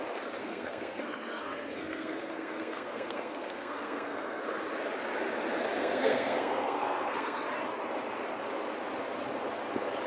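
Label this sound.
traffic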